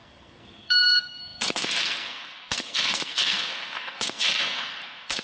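A shot timer's start beep, then about six rifle shots over the next four seconds, each followed by a tail of echo.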